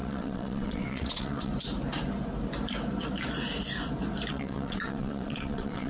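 Eating sounds: scattered small clicks and wet mouth noises from chewing, licking fingers and picking at a boiled crab leg's shell.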